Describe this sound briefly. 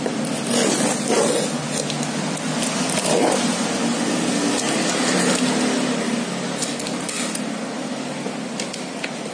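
Cardboard carton being opened by hand: irregular scraping, tearing and rustling of cardboard and plastic wrapping, over a steady low hum.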